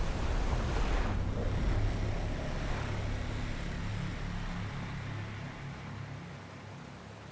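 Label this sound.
water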